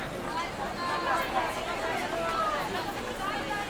Xanthi, Greece - Big bazaar ambience
Bazaar ambience recorded in Xanthi, Greece on Saturday morning. The bazaar
takes place in the centre of the city each Saturday and it is renowned for
its oriental character and the diversity of merchandise on display filled
with colours, sounds and life.